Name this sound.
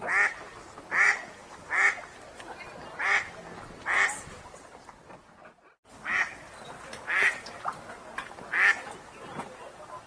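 duck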